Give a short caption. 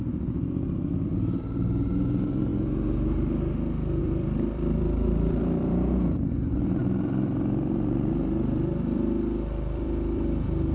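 Suzuki V-Strom 650's V-twin engine running steadily under way.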